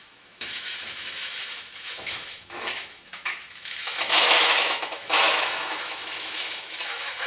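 Dry dog kibble poured from a container into a plastic bowl: a rattling rush of pellets that starts about half a second in and is loudest about four and a half seconds in.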